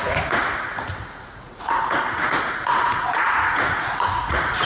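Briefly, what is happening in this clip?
Table tennis rally.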